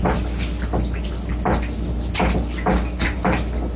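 Raw chicken quarters being turned by hand in a dish of marinade: short, irregular wet squelches and slaps, about two a second.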